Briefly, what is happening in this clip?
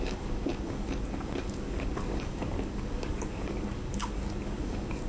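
Close-up eating sounds of mutton curry and rice eaten by hand: chewing and wet mouth sounds with many short clicks, and fingers squishing curry into the rice.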